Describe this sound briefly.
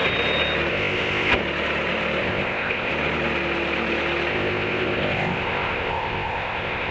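1999 Bobcat 763 skid-steer loader's diesel engine starting.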